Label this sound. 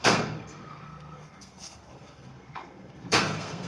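cage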